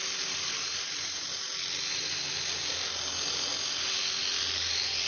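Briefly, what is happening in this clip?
Align T-Rex 450 electric RC helicopter hovering: a steady high-pitched whine from its motor and gears over the buzz of the rotor. The whine dips briefly a few times. A ticking can be heard, which the owner puts down to a very slightly bent main shaft.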